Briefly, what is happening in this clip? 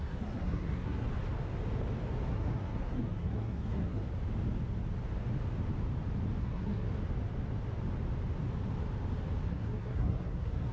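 Steady, loud wind rush on the microphone of a moving motorcycle, a heavy low rumble with no breaks.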